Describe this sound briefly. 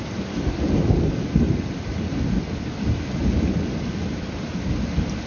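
Thunder rolling over steady rain.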